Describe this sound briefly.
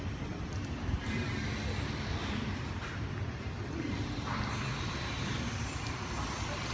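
Steady rumble of city road traffic and street noise, with no single event standing out.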